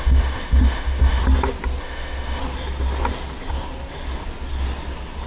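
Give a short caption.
Inline skate wheels rolling with a steady low rumble and irregular clicks and knocks.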